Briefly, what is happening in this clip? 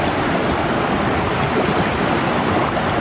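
Mountain torrent rushing over boulders and stones, a steady even rush of water.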